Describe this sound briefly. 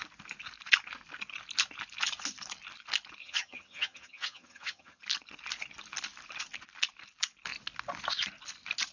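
Close-miked chewing and crunching of stretchy rainbow cheese topped with hard candy sprinkles: a dense run of crisp crackles.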